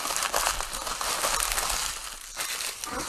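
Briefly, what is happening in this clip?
Wrappers of Panini Prizm Basketball retail trading-card packs being torn open and crinkled. A few sharp clicks come first.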